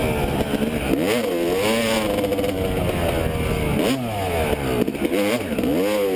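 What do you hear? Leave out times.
Yamaha YZ250 two-stroke dirt bike engine revving up and down repeatedly as the throttle is worked on and off along a trail, its pitch rising and falling several times.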